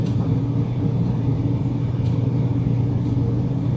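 Room tone: a steady low hum with a few faint ticks.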